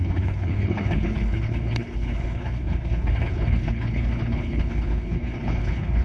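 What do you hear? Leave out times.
Dirt-track race car's engine running hard under racing load, heard from inside the cockpit.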